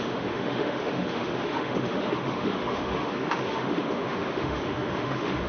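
Steady background hiss and room noise from an open microphone, with faint, scattered clicks such as a computer mouse makes while roto points are being placed and moved.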